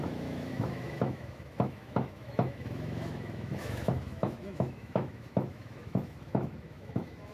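Butcher's cleaver chopping meat on a wooden chopping block, steady strikes about two or three a second, over the steady hum of an engine.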